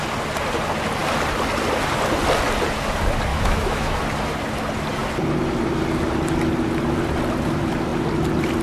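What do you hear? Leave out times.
Boat engines running over the wash of water against hulls.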